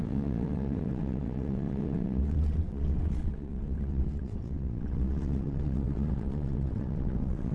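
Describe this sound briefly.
Cabin noise of an Airbus A320 on final approach: a steady engine and airflow drone with a hum.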